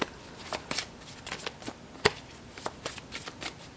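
Tarot cards being shuffled by hand: soft, irregular flicks and slides of the cards, with one sharper snap a little past halfway.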